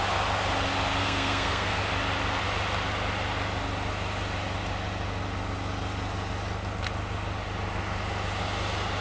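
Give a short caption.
Cat 568 shovel logger's diesel engine running steadily as the machine works, with the sound swelling and easing now and then over a constant low drone.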